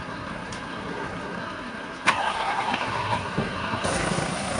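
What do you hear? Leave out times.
Vehicle engines running at the scene, heard as several stretches of location sound that change abruptly at each cut.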